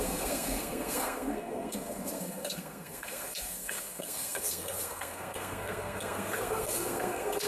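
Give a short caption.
Car cabin while driving on a slushy, snow-covered road: low engine hum and tyre noise through slush, with scattered irregular clicks and knocks.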